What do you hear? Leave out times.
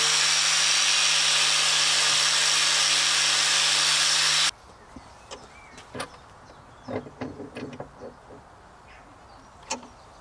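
Electric angle grinder with a wire cup brush scrubbing rust off a steel chisel clamped in a bench vice: a steady motor hum under a harsh brushing hiss.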